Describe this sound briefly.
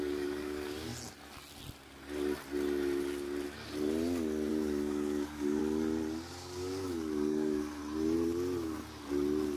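Backpack brush cutter with a Kawasaki TJ45 two-stroke engine cutting overgrown grass.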